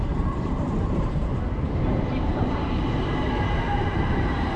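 Istanbul tram right beside the platform: a steady rumble of wheels and running gear, with a faint high whine held throughout.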